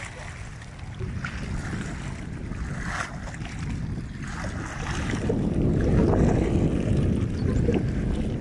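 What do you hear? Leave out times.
Wind buffeting the microphone with a steady low rumble, over small waves lapping and splashing against a rocky lake shore.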